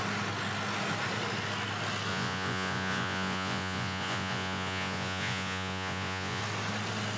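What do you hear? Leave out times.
Heavy diesel engines of several classic earthmoving machines, among them a motor grader, an excavator and motor scrapers, running at once: a steady, loud, low engine drone.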